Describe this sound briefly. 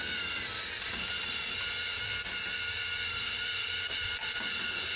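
Small electric motor of a K'nex ball lift whining steadily as it turns the crankshaft, with the plastic mechanism rattling. A few sharp plastic clicks as balls are set in and knock together.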